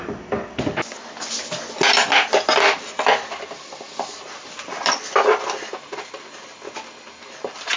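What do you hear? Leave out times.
Cut wooden boards being handled and laid out on a worktable: irregular clusters of sharp knocks and clatters of wood on wood and on the tabletop, with quieter shuffling between.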